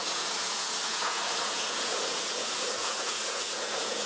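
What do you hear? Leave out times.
Electric pressure washer spraying through a wide fan nozzle, a steady loud hiss of water spray.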